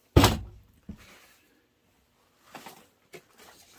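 A loud thump against a plastic storage tote, then a few faint rustles of crumpled newspaper and junk mail being pushed down inside it.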